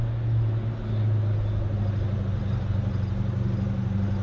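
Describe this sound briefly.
A car engine running at low, steady revs: a deep, even drone that holds its pitch.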